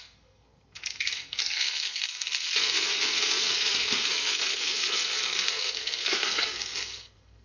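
Green plastic pyramid tumbling media poured into a vibratory tumbler bowl: a continuous clattering rattle that starts about half a second in, grows louder, and stops shortly before the end.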